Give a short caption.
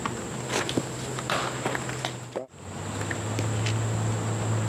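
Outdoor ball-field ambience: a steady high-pitched drone over a low hum, with a few sharp clicks.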